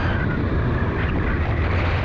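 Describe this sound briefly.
Wind of flight buffeting the microphone of a wing-mounted camera on a hang glider.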